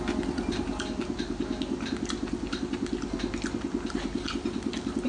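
A steady machine hum with a fast, even throb, like a small motor running, under faint scattered clicks and taps of eating by hand from a plate.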